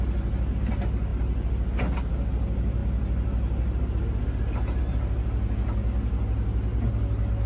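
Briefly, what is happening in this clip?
COE pistachio shaker and receiver harvesting: a heavy machine engine runs steadily with a loud low rumble.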